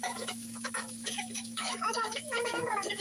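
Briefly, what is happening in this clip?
Cooked rice tipped and scraped out of an aluminium pot into a kadhai of hot tempering oil, sizzling as it lands, with repeated knocks and scrapes against the pot to free the rice.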